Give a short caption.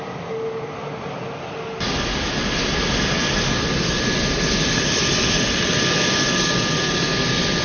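Fighter jet engines running on the flight line: a steady jet roar with a high turbine whine.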